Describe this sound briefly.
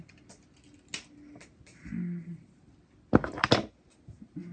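Adhesive tape being pulled and handled: scattered clicks and rustles.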